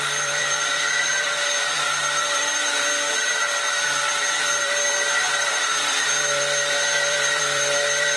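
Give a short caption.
Dyson DC07 upright vacuum cleaner running steadily, working normally on its newly fitted mains cable as it is pushed over carpet.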